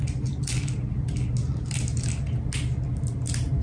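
Small, scattered plastic clicks and scrapes of AA batteries being pressed and seated into a wireless mouse's battery compartment, over a steady low hum.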